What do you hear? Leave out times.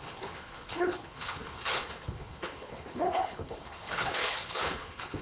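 Wrapping paper crinkling and tearing in short, scattered crackles as a dog rips into a present, with a few brief exclamations from a person.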